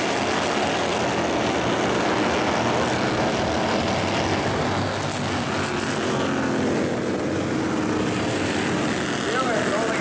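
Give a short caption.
Engines of a pack of small Bandolero race cars racing on an oval track, their pitch rising and falling in long sweeps as the cars accelerate, pass and lift through the turns.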